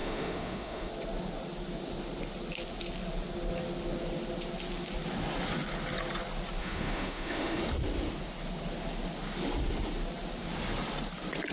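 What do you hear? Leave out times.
A chorus of insects trilling steadily at a high pitch.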